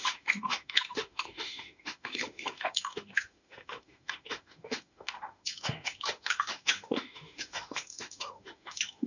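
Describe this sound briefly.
Close-miked wet chewing and lip-smacking of a mouthful of baked fish and rice, many quick smacks and clicks.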